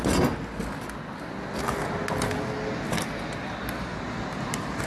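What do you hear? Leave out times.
Steady background of distant traffic.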